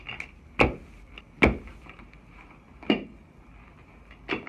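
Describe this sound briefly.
A string of over a dozen sharp, irregularly spaced knocks and clacks during chiropractic adjustments of the leg and ankle on a treatment table with a padded drop block.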